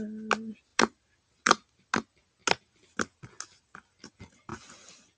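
Sharp clicks and taps, roughly two a second, from hands handling pieces of slime and small plastic containers. A short held vocal tone opens it.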